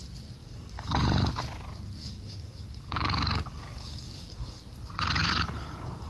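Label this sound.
cat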